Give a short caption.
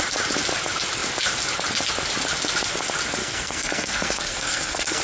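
Steady spring rain falling on a pavilion's roof and the ground around it, an even hiss with scattered sharp drip ticks.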